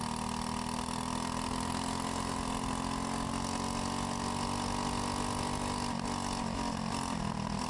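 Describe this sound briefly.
Racing kart engine under hard acceleration, recorded on board.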